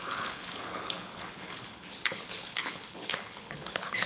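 A metal spoon stirring cereal and milk in a ceramic mug. It clinks sharply against the mug three times, about half a second apart, in the second half.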